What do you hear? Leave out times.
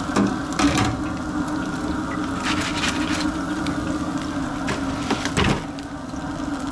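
Hot oil in a deep fryer sizzling steadily as cornmeal-battered whole catfish drain in a wire basket over it, with a few sharp metal clanks from the basket.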